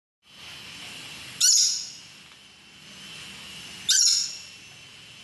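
Caged red lory giving two short, harsh screeches about two and a half seconds apart, over a steady background hiss.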